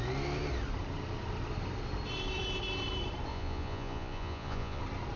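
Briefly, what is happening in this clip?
Yamaha MT-09's 850cc three-cylinder engine running steadily at low revs.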